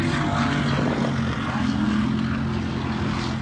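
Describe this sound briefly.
Ultra4 off-road race cars driving past on a dirt course, their engines revving with the pitch rising and dropping through throttle changes and shifts, in several separate passes.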